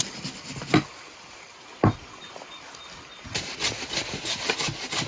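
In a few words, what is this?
knife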